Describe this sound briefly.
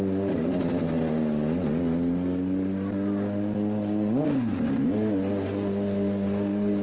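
Kawasaki ZX-25R's 250 cc inline-four engine pulling along at low speed with repeated throttle blips.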